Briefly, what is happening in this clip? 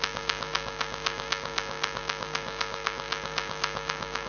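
Steady electrical hum and buzz from a faulty church sound system, with a fast, even clicking running through it.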